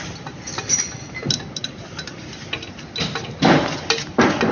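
Scattered metallic clinks and taps from valve parts and tools being handled on a bare Mitsubishi Fuso 6D16 diesel cylinder head. Two louder knocks come about three and a half seconds in.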